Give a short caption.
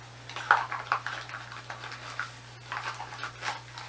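Irregular small clicks, taps and rustles of a small jewelry gift box being opened and a ring being taken from its little velvet pouch.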